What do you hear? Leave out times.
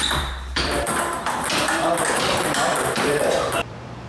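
Table tennis rallies: the plastic ball clicking off the rubber bats and bouncing on the table in quick succession, with voices in between.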